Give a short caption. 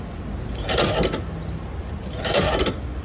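Shoe-repair sewing machine stitching through a sneaker's rubber sole.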